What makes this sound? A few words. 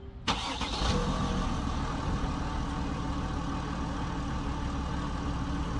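diesel engine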